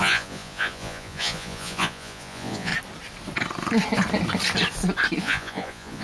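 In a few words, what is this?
dog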